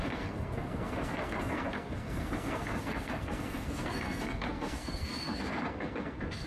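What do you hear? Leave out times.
Campervan driving on a road, heard from inside the cab: road noise with a lot of clattering and rattling.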